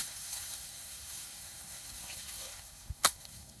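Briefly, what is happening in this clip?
Water sloshing and splashing.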